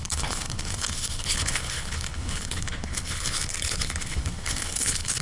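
Paper rustling and crinkling as paper tags and cardstock pieces are handled and slid into a paper pocket, with many small, irregular crackles.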